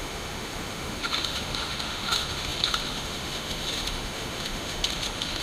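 A hooked redfish splashing and thrashing at the water's surface beside a kayak, an irregular crackling patter that starts about a second in, over a low rumble of wind on the microphone.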